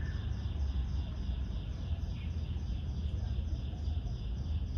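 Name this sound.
animal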